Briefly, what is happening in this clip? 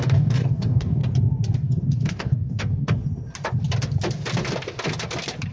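Hail and heavy rain pelting a car's roof and windshield, heard from inside the cabin as a dense, continuous clatter of impacts. A low rumble swells and fades a few times underneath.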